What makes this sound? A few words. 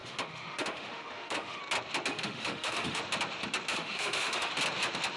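firecrackers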